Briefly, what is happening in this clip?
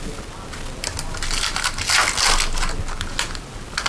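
A stack of trading cards being flipped through by hand, the cards sliding and snapping against each other.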